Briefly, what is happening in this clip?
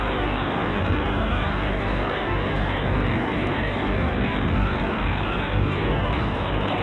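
Loud steady hiss on a model airplane's onboard FPV recording.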